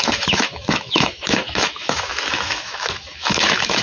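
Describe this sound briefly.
Wooden spoon beating margarine and sugar in a plastic bowl.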